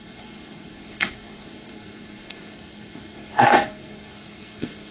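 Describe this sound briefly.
Makeup products being handled on a table: a faint click.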